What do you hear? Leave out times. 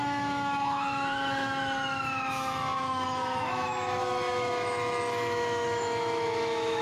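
Parading fire engines sounding their warning devices.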